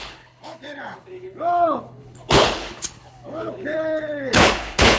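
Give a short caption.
Pistol shots echoing in an indoor firing range.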